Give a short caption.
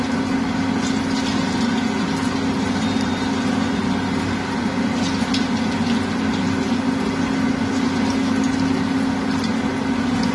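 A steady machine hum with several level tones, the loudest sound, over scattered faint crackles of chicken pieces frying in hot oil in an iron wok.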